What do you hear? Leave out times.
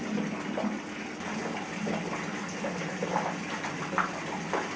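Water running from a chrome wall tap and splashing into a bucket as it fills.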